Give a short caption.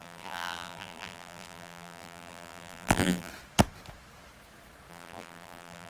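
A few faint clicks over a low room hum.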